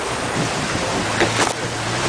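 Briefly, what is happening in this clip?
Toyota FJ Cruiser wading through deep creek water: a steady wash and splash of water against the body, with the low drone of its V6 engine underneath.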